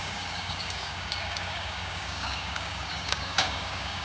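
Long-reach excavator's engine running steadily, with a scattering of sharp clicks and knocks as it works. The loudest knock comes about three and a half seconds in.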